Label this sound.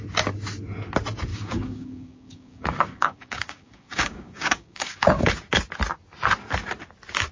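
scalpel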